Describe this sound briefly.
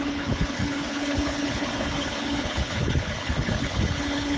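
Truck-mounted crane running with a steady hum as it lowers a galvanized steel vehicle chassis onto a trailer.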